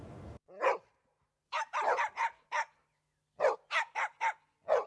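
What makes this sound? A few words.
dog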